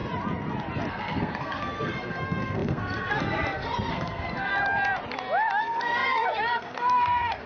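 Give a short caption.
Spectators and teammates shouting and cheering encouragement to runners.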